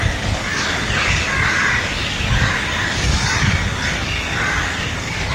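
Harsh animal calls repeating in a string, several per few seconds, over a low steady rumble.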